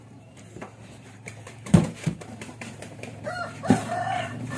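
Two sharp knocks about two seconds in, then a long, drawn-out bird call starting a little before the end.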